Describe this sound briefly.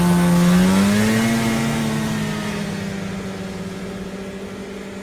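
Snowmobile engine accelerating past.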